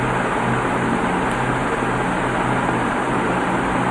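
Steady background hiss with a low, even hum underneath: room tone, with no other sound.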